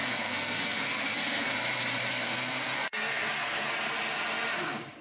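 Countertop blender motor running at speed, blending stale bread rolls soaked in milk with eggs, sugar and tapioca into a pudding batter. The steady sound drops out for an instant a little past halfway, then runs on and dies away near the end.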